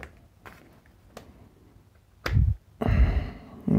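Handling sounds of a cordless impact wrench's metal gearbox housing and motor being fitted into its plastic housing half: a few faint clicks, then a soft knock and a louder scraping rustle in the last second and a half.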